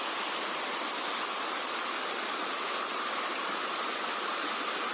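Water of a small stream cascade pouring over rocks, a steady, unbroken rush.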